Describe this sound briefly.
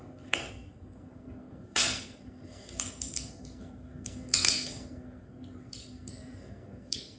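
Crab and prawn shells cracking and snapping as they are peeled and broken apart by hand.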